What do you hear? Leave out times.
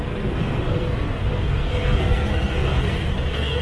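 Road traffic noise: a steady rumble of passing and idling vehicles, with a faint held engine tone.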